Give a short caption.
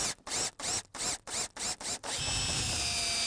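Makita cordless drill driving long screws into wooden fascia: the motor whines in three long runs, with quick short bursts of the trigger between them.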